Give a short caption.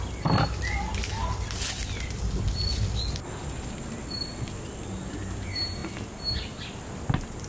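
Small birds chirping.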